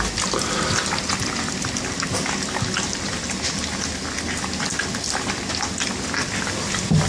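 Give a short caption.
German Shepherd puppies eating dry kibble from a stainless steel pan.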